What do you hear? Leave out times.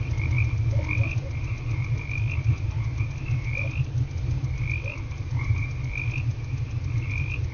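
A chorus of frogs croaking, a continuous run of short, rapidly repeated calls, over a steady low hum.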